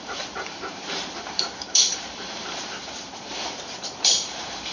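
Metal harness hardware, the tandem rig's connectors and buckles, clinking and clicking as they are handled and hooked up, with sharp clinks about two seconds in and again a little past four seconds.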